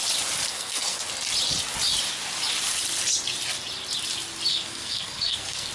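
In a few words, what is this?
garden hose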